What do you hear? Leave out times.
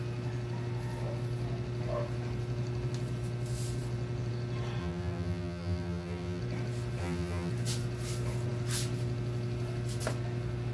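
Hair dryer running steadily as the air blower of a homemade waste-oil burner stove, blowing through a steel pipe into the burning oil: a constant hum.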